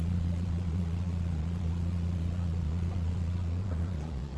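Canal narrowboat's diesel engine idling, a steady low hum.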